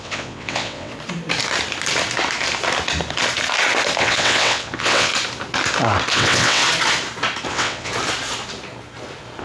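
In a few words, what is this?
paper packaging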